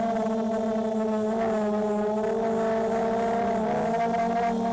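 Brushless motors and propellers of a 250-size FPV racing quadcopter in flight, picked up by its onboard camera: a loud, steady whine whose pitch drifts slightly with the throttle and dips briefly about four seconds in.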